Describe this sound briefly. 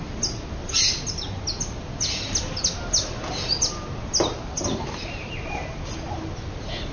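Saffron finch chirping: a quick, irregular series of short, high, sharp notes.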